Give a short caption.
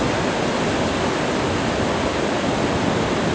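Whitewater rushing steadily over a rock ledge rapid, an even, unbroken roar of water.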